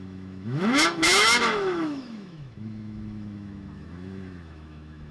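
Lexus LFA's V10 idling, then revved hard about half a second in: a quick rise in two stabs to high revs, falling back to idle by about two and a half seconds in, followed by a smaller blip near the end.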